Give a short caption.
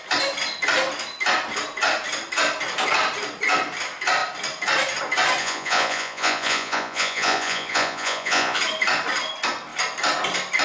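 Engine hoist being pumped to lift a car engine out of its bay.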